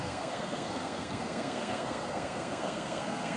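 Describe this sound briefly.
Steady rush of ocean surf mixed with wind buffeting the microphone, a constant rumbling hiss.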